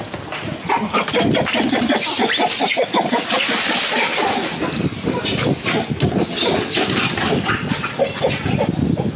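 Baby macaque crying in a long run of short, high-pitched screams and squeals. These are distress calls at being weaned by its mother.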